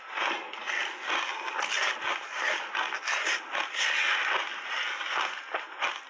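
Shaved ice being chewed with the mouth closed: a dense, irregular run of crisp crunches.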